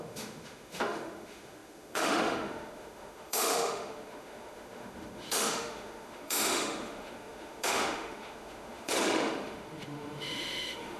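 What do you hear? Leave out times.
Metal panels on top of a piezo-sensor sound installation struck again and again with a metal wrench.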